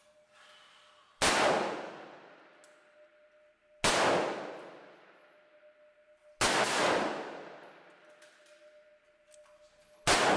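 Four single rifle shots about two and a half seconds apart. Each shot rings out with a long, echoing decay off the walls of an indoor firing range. A faint steady hum lies underneath.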